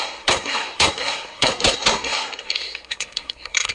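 9mm service pistol firing six shots over about two seconds, the last three close together, followed by a scatter of lighter clicks and rattles.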